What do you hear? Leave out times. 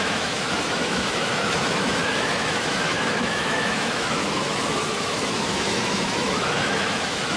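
Hurricane wind and heavy rain: a dense, steady rush of rain and gusts.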